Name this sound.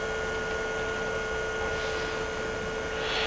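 hum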